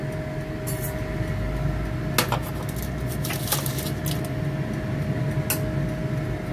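Small electric oven running with a steady hum and a faint fixed tone. About six brief clicks and scrapes of a metal spatula on the foil-lined oven tray come at irregular moments.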